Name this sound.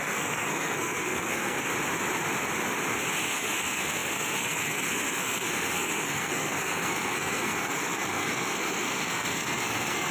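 weir overflow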